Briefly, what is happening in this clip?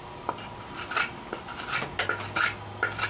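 Medium straight carving knife (North Bay Forge) slicing thin shavings off the rim of a wooden bowl.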